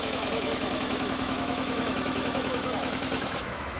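An engine idling with a rapid, even knock, under people's talk. The sound changes abruptly near the end, its hiss dropping away.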